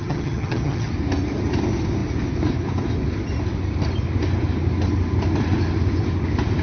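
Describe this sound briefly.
Freight train of loaded hopper wagons rolling past, wheels clicking over the rail joints.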